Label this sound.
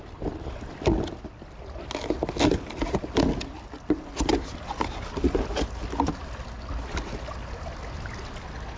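cardboard box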